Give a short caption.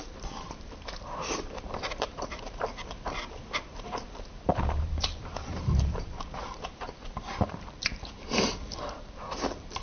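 Close-miked mouth sounds of a person eating noodles: slurping mouthfuls of noodles and chewing, with many irregular short smacks and clicks.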